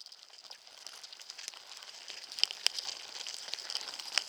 Aukštaitija National Park, Lithuania, ants
ants on the fallen branch. contact microphones
Utena district municipality, Lithuania, 26 May 2012, 16:30